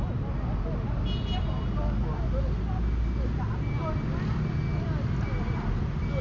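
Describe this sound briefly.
Dense motorbike and car traffic at a city roundabout: a steady engine rumble.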